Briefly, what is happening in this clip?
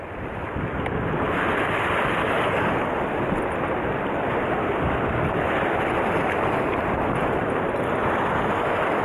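Sea waves washing against a rocky shore, with wind buffeting the microphone.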